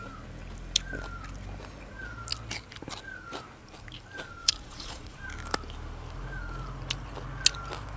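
Close-up eating sounds: a man biting and gnawing at a piece of meat held in his hands, with sharp smacking and crunching clicks. Behind it a bird repeats a short falling call about once a second over a steady low hum.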